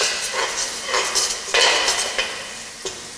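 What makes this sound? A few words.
spoon stirring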